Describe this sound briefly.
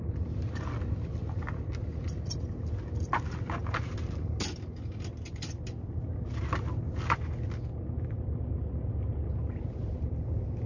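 Small boat's engine running steadily with a low drone.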